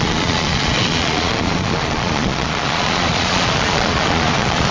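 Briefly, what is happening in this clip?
Jet airliner engines running steadily at low power, a continuous rumble and hiss with a faint steady whine under it.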